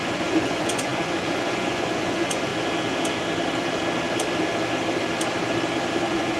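Creality FDM 3D printer running a print: steady fan whir with the stepper motors whining as the print head moves, and a few faint ticks.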